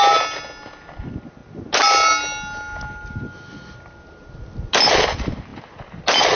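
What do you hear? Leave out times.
Eight single shots from an Arex Delta M 9mm pistol.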